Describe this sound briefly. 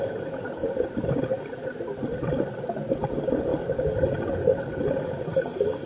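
A scuba diver breathing through a regulator, heard underwater: a steady bubbling and gurgling.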